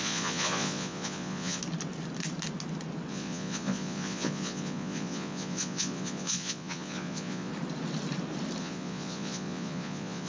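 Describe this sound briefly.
Dry leaf litter rustling and crunching, with sharp cracks and clacks of dry sticks as kindling is gathered and handled. The snaps come irregularly, a few at a time.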